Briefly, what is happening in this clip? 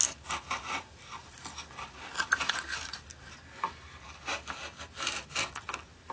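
A hand gouge cutting into a woodcut block, making irregular short scratching strokes as shavings lift from the wood.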